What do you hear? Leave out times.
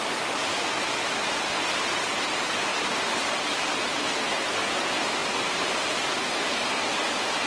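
PET bottle washing line running: its conveyors and machines give a steady, even rushing noise with no rhythm or distinct knocks.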